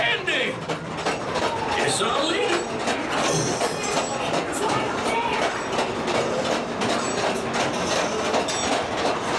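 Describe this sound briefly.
Calico Mine Ride's ore-car train rolling along its track, the wheels clattering in a steady, even rhythm under indistinct riders' voices.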